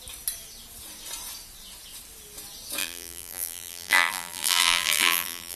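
Ground cowpea vada batter being mixed by hand in a metal bowl, mostly faint, with two louder scraping clatters from the bowl about four and four and a half seconds in.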